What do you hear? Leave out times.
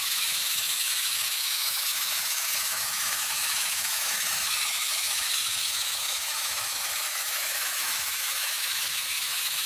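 Old motorised TOMY Thomas the Tank Engine toy running steadily around plastic track, its small electric motor, gears and wheels giving a continuous, even, hissing whir while it hauls its coaches.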